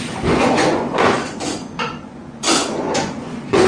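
A few short scrapes and knocks of things being handled, about a second apart, the loudest near the end.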